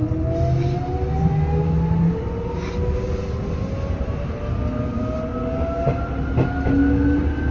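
Seibu 2000 series electric train picking up speed: the whine of its traction motors and gears climbs steadily in pitch over the low rumble of the wheels, with a few clacks at rail joints.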